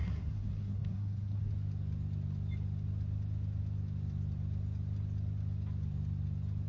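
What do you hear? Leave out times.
Chevrolet Silverado pickup's 5.7-litre V8 running with a steady low rumble.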